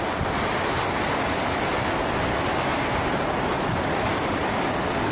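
Ocean surf washing over and around coastal rocks, a steady rushing of waves, with some wind on the microphone. It drops out for a moment near the end.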